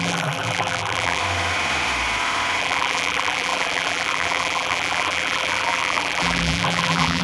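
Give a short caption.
Turbocharged LS-VTEC four-cylinder of an Acura Integra running on a chassis dyno, its revs dropping and climbing again several times rather than in one steady sweep, over a constant hiss.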